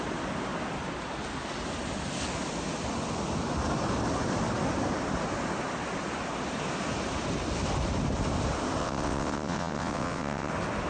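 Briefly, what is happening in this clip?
Surf breaking and washing up the shore in a steady rushing wash that swells and eases, with wind buffeting the microphone.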